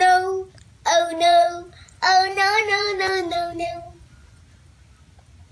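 A young girl singing a short wordless tune in three held phrases, stopping about three and a half seconds in.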